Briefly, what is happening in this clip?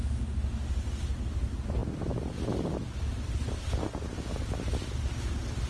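Wind buffeting the microphone over the rush of a ship's hull wave through the sea, with a steady low hum from the ship under way.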